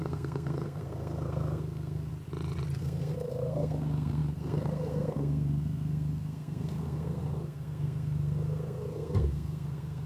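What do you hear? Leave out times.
Kitten purring steadily, rising and falling with each breath, with faint licking sounds as it grooms its paw.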